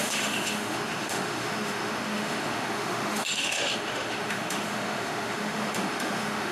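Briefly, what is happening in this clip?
Stainless steel bowl and a metal scoop clinking several times, sharp knocks with a short ring, while poached cod milt is moved into ice water; a steady hiss runs underneath.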